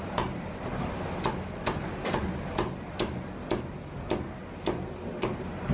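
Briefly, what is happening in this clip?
Chinese cleaver chopping crispy roast pork on a thick wooden chopping block.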